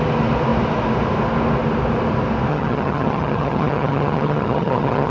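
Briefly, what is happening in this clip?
Bombardier C951 metro train running, heard from inside the car.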